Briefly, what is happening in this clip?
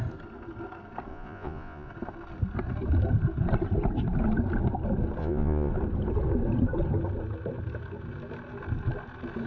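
Scuba diver's regulator breathing heard underwater through the camera housing.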